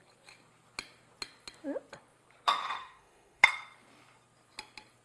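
Metal cake server clinking and scraping against a ceramic cake stand and plate as a slice of cake is worked loose and lifted out. It is a string of sharp separate clicks with a short scrape just before the loudest knock, near the middle.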